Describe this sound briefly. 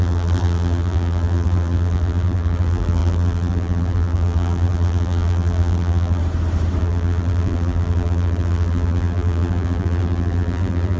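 Steady low drone of a boat's engine running at constant speed on the water.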